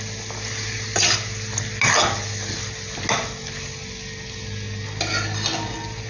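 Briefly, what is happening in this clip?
Metal ladle stirring potatoes and chickpeas in a metal karahi, its edge scraping and knocking sharply against the pan, over a faint sizzle of frying.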